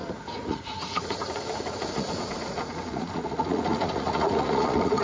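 Spring-wound gramophone motor starting to run after a few light clicks, its governor spinning up with a faint whirr and gear chatter that grows louder over the last couple of seconds. The governor's brake-pad lever has just been bent to slow a motor that was running too fast.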